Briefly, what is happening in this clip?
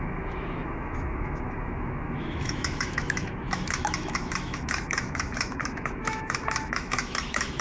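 Eggs being beaten by hand in a stainless steel bowl.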